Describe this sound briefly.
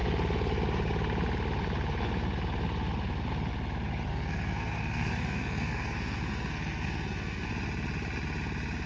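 The Greaves 10 HP engine of a three-wheel reaper binder runs steadily under load while the machine cuts wheat.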